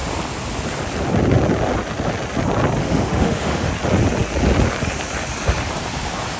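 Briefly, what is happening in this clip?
Ocean surf washing on the beach with wind buffeting the microphone.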